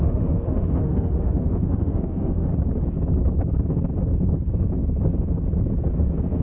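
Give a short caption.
Steady low rumble of wind buffeting the microphone, mixed with road noise from a car driving along.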